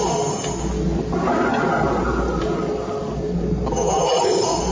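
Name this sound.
breathing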